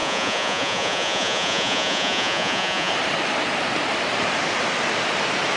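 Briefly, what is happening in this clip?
Steady rushing of water in the valley below, an even hiss without breaks.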